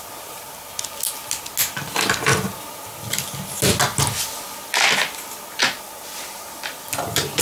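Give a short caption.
K'nex plastic rods, connectors and a wheel being handled and snapped together: irregular sharp plastic clicks.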